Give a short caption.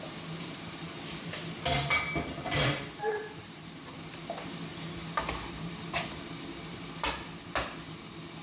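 Cooking at the stove: a wooden spatula stirring in a pan, with scattered sharp clinks and knocks of utensils and lids against the cookware, over a steady low hum.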